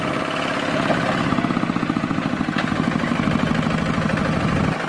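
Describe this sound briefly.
The single-cylinder diesel engine of a two-wheel walking tractor running steadily with a rapid chugging beat, under load as it hauls a trailer of rice sacks through deep mud.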